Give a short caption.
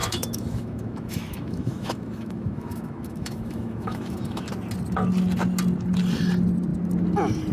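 Small metallic clicks and clinks of a hand crimper and a copper wire terminal as a stripped battery cable end is fitted and crimped tight.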